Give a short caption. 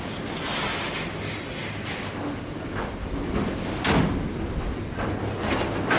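Freight train of steel-coil wagons rolling on the rails: a steady low rumble with irregular loud knocks and clacks from the wheels over rail joints.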